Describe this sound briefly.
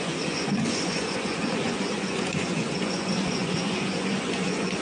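A dense honey bee (Apis mellifera) colony humming steadily on the frames of an open hive, a low even buzz.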